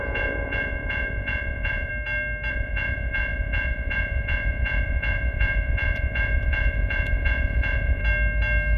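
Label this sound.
crossing bell, train horn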